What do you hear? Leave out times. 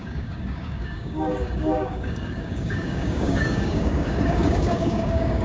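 Norfolk Southern intermodal freight train passing close by.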